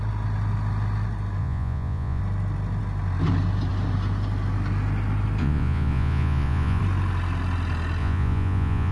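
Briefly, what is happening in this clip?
LS Plus 80 tractor's diesel engine running steadily.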